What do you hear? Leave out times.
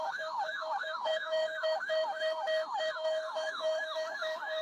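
NOAA weather radio receivers sounding their alert alarms as they activate on a Required Weekly Test.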